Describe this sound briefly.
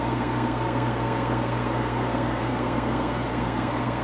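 Steady hum and whoosh of grow-room ventilation: oscillating fans and ducted air running.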